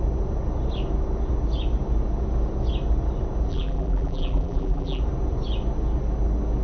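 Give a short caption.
A bird chirping.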